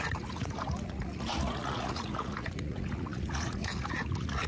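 Wind rumbling on the microphone and water lapping against a small outrigger boat at sea, with a few small knocks.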